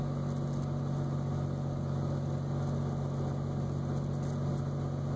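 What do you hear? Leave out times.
Cessna Turbo 182T's turbocharged six-cylinder Lycoming engine and propeller droning steadily, heard inside the cockpit on final approach.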